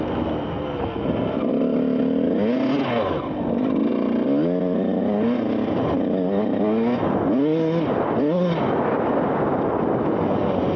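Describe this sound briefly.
Yamaha YZ125's single-cylinder two-stroke engine revving up and down again and again as the throttle is worked.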